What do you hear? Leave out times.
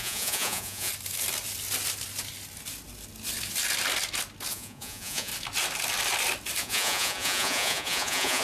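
Plastic wrapping and paper crinkling and crackling in irregular bursts as a wrapped wooden case is unwrapped by hand.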